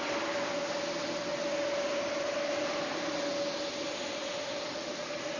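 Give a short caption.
Electric single-disc rotary scrubber running steadily, its motor giving a constant hum while the brush scrubs a foam-covered rug with a hissing swish that swells and fades as the machine is swept back and forth.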